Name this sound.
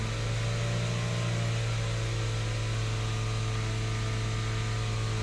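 car engine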